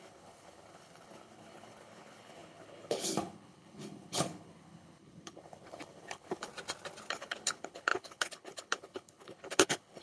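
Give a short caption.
Metal cooking pot, lid and utensils clinking and knocking.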